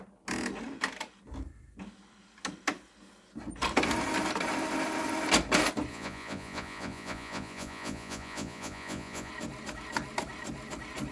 Sound effects > Objects / House appliances
MACHOffc-Samsung Galaxy Smartphone, CU HP OfficeJet 4650-Printer Printing Nicholas Judy TDC
An HP OfficeJet 4650 printer printing.
hp, officejet, Phone-recording, print, printer